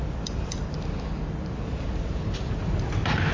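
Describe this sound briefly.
Hairdressing scissors snipping through long hair: a handful of separate short snips.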